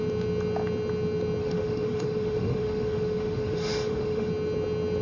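Steady electrical hum from the recording setup, a single constant tone with fainter steady tones above it, with a short soft hiss about three and a half seconds in.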